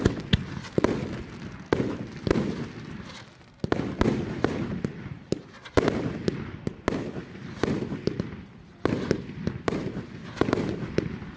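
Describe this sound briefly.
Aerial fireworks going off in quick succession.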